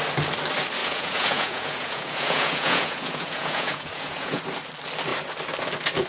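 Plastic bags of LEGO Technic pieces crinkling and rustling as they slide out of an upturned cardboard box, with a few light knocks of the box and bags against the table. The noise stops abruptly near the end.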